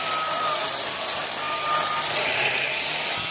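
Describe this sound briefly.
Angle grinder with an abrasive disc grinding the steel blade of a pair of scissors held in a vise: a steady grinding hiss over the motor's whine.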